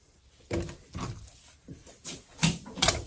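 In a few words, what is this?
water tap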